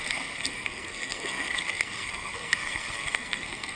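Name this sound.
kayak paddling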